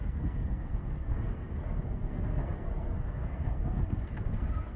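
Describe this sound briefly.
Wind rushing over a helmet-mounted camera microphone, mixed with the rumble and rattle of a mountain bike riding fast down a dirt trail.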